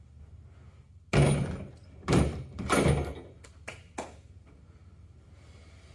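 A heavy, partly stripped GY6 scooter engine with its transmission case set down on a table: a loud thunk, then two more thuds as it is shifted into place, followed by two light clicks.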